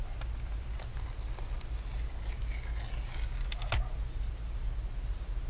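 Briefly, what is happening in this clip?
A thin steel pry tool clicks and taps against a laptop's metal bottom case, and a rubber foot strip is peeled off its double-sided adhesive.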